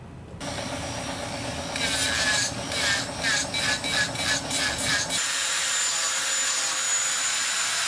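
Hand sawing with a serrated blade, a quick back-and-forth stroke about three times a second over a steady scraping noise. About five seconds in, the strokes stop and a steady hiss with a thin high whistle carries on.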